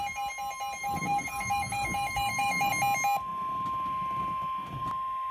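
Weather alert radio sounding a warning: fast pulsing alarm beeps, about five a second, over the steady 1050 Hz NOAA Weather Radio warning tone. The beeping stops a little over halfway through, leaving the steady tone alone until it cuts off near the end, just before the warning message is read.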